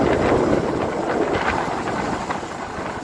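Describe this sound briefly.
Wind buffeting the microphone over rushing water, recorded from a boat under way on choppy water.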